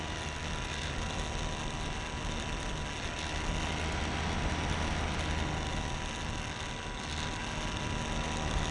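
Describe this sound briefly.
Radio-controlled float plane's motor, heard from a camera on board, running at high throttle through a takeoff from water and climb with a steady high whine.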